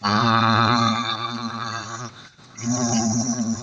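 A man's voice making low, drawn-out growling engine noises, two long sounds with a short break between, imitating a digger working.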